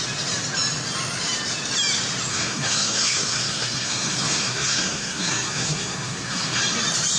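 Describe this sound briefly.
Newborn pigtail macaque squealing.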